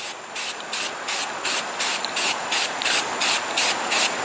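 Aerosol can of brown spray paint being sprayed onto a wooden bow in short, quick bursts of hiss, about three a second.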